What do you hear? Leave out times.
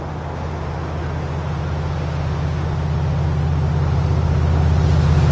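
Amtrak Pacific Surfliner diesel passenger train approaching on the coastal track: the low, steady drone of its diesel engine grows louder as it nears, over the hiss of surf.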